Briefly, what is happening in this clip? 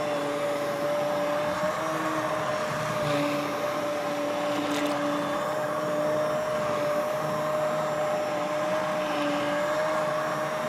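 Handheld immersion blender running at a steady pitch, submerged in a pot of soup and puréeing cooked beans and spinach into the broth.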